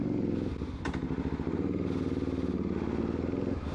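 Sport motorcycle engine running while ridden slowly at low revs, its pitch shifting a little. A single sharp click comes about a second in.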